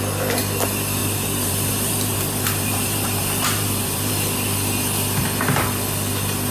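Steady low room hum with a few light clicks and taps from a glass microscope slide and a syringe being handled and set down on a plastic clipboard, including a short cluster of taps a little after five seconds in.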